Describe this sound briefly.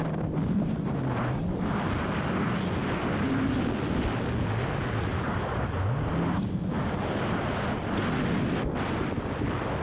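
Jet ski engine speeding up.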